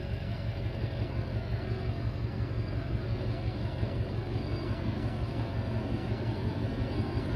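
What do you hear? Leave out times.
White 8900 combine's diesel engine running as the combine drives up the road, a steady low throb with a fast even pulse that grows gradually louder as it comes closer.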